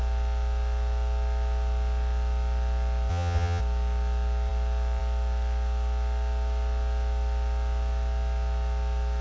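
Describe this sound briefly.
Steady low electrical hum with a faint buzz over it and nothing else, unchanging throughout.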